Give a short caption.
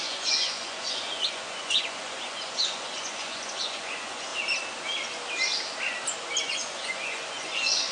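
Small songbirds chirping and calling faintly in short, scattered notes and brief quick runs, with a faint steady hum underneath.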